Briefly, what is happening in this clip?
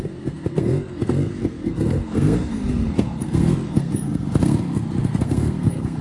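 Trials motorcycle revving up and down over and over as the rider pulls wheelies, with some clatter from the bike.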